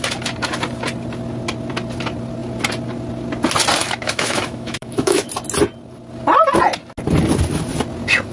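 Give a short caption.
Irregular knocks, clicks and scrapes of wood as a kitchen wall cabinet and its thin panels are handled and worked loose by hand, over a steady low hum.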